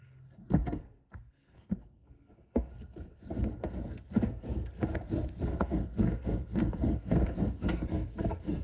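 Bow drill at work: a mule fat spindle twisted in a pinyon pine fireboard under a quartz bearing block by a sawing bow, rubbing in regular back-and-forth strokes about two a second from about two and a half seconds in, as the cold set is warmed up. A couple of knocks come about half a second in, before the strokes start.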